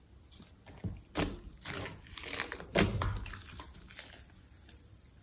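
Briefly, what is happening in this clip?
Close-up handling sounds of slime-making: a small zippered pouch opened and emptied, sequins and glitter dropped into a tray, and thick slime lifted over them. Irregular rustles, taps and clicks come one after another with short pauses between.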